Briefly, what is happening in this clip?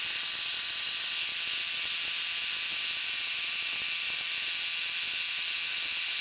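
Vertical milling machine's spindle running at a steady speed with an edge finder chucked in it, a constant whine and hiss with several steady high tones.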